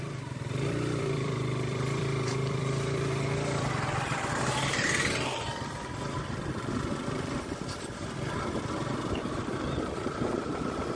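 Motorcycle engine pulling away and accelerating, with road and wind noise building as it gathers speed.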